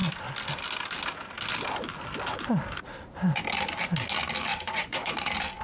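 Marbles rolling and clattering through a plastic marble run, a rapid, irregular stream of small clicks and rattles.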